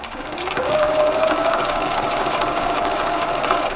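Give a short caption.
Bernina domestic sewing machine stitching in a steady run while free-motion quilting.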